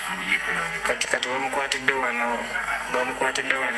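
Speech: a person's voice talking steadily throughout.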